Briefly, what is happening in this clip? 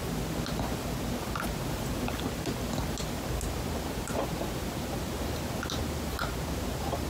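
Soft, irregular clicks of clear plastic aligner trays being pressed and snapped onto the lower teeth, with fingernails tapping on the plastic; the new set is a tight fit.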